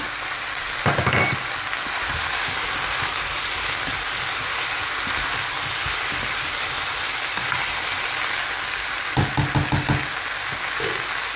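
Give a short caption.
Shrimp sizzling in olive oil with garlic and fresh coriander in a frying pan, a steady hiss, while being stirred.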